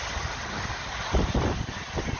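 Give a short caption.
Wind buffeting the microphone over the wash of small waves breaking on a beach.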